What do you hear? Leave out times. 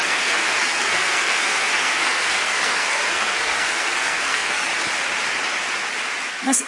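Large concert-hall audience applauding.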